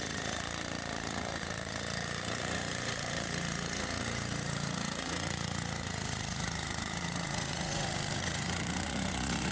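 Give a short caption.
Turbocharged Sachs KM914A single-rotor Wankel engine running a fan boat's propeller, its pitch rising and falling as the engine speed changes.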